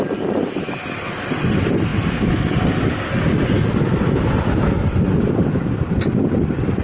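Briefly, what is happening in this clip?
Lifted Jeep's engine running at low revs as it crawls slowly over boulders, with rumbling that rises and falls, and wind buffeting the microphone.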